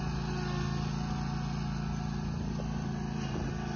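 Commercial walk-behind lawn mower's engine running at a steady speed as the mower is driven across pavement with its operator on the sulky, dipping slightly near the end.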